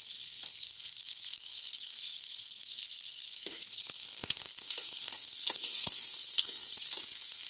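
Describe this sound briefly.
Sliced onions sizzling steadily in hot oil in a metal pot.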